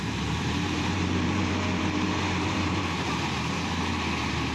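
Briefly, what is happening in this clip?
Sonalika DI-50 RX tractor's diesel engine running steadily under load while it pulls a rotary tiller through grassy ground.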